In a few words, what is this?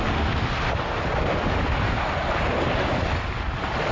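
sailboat wake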